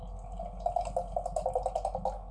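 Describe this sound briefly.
Beer glugging as it is poured from a full can into a tilted glass.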